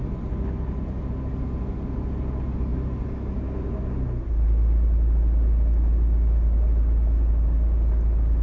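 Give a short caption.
A ship's inboard engine running steadily while the clipper motors with its sails furled: a low drone with a steady hum.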